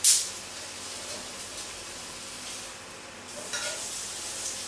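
Chicken breast sizzling steadily on a char grill pan, with a loud sharp clack of metal tongs against the pan just after the start and a fainter clink with a brief ring near four seconds.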